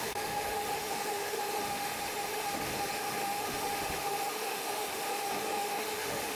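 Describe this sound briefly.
Sawmill machinery hums steadily with a few fixed tones.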